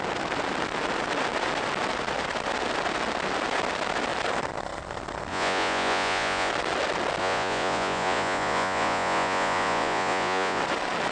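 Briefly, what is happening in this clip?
Go-kart engine heard from on board while lapping a track, its pitch rising and falling with the throttle through the corners, mixed with the rush of wind and tyres.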